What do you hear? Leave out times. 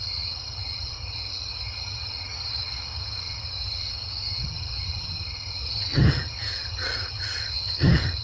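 Night ambience of crickets chirring steadily.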